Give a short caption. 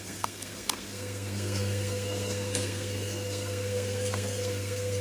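Hoover Nextra front-loading washing machine early in a wash.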